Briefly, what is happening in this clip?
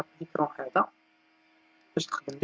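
Steady electrical mains hum, broken by short, scattered bursts of a voice with pauses between them.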